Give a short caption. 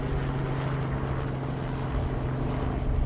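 Light helicopter flying overhead: a steady drone of engine and rotor with a low hum.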